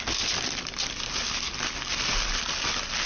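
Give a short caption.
Clear plastic shaker bag of seasoned breading mix crinkling and rustling without a break as it is shaken and squeezed by hand to coat pork chops.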